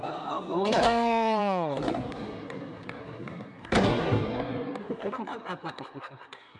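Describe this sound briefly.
Skateboard wheels rolling and scraping on a concrete skatepark floor and ledge, broken by repeated sharp clacks and thuds of the board hitting the ground.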